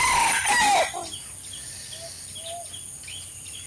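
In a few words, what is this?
rooster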